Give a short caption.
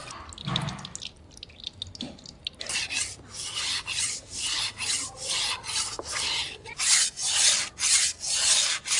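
A few light drips and splashes.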